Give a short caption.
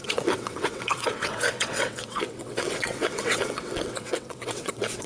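Close-miked chewing and biting of fried rice and crisp fried food, eaten by hand, with irregular crunches and crackles throughout.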